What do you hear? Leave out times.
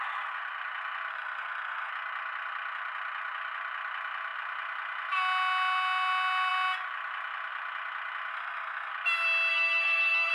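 Sound decoder in a PIKO model of a DB class 245 diesel locomotive, played through its small onboard speaker: the diesel engine starts and runs steadily.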